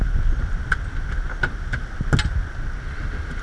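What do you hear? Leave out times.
Small boat rocking on open water: a steady low rumble of water against the hull, with scattered light clicks and knocks, about half a dozen, as a fish is handled in the landing net on the deck.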